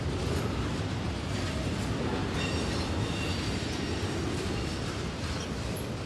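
Double-stack intermodal freight cars rolling slowly past: a steady rumble of steel wheels on rail, with a faint high wheel squeal about three seconds in.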